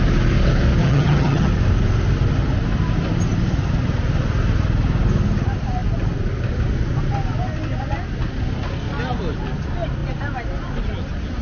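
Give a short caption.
Busy street ambience: motor scooters and cars running past with a low rumble, under the chatter of people around market stalls.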